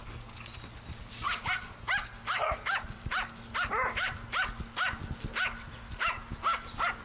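A dog barking over and over in short, fairly high-pitched barks, two or three a second, starting about a second in.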